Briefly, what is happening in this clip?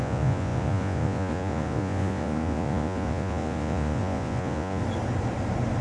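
Amtrak Coast Starlight passenger train running along the track, heard from inside its rear car.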